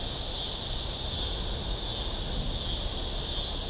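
Steady insect chorus, a continuous high-pitched buzzing drone that holds at an even level throughout.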